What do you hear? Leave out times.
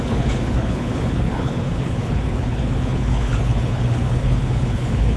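A vehicle engine idling steadily, a low even rumble with no revving.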